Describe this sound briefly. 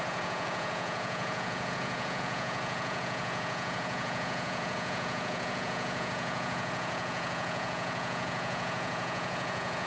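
Cummins ISX diesel truck engine running at idle.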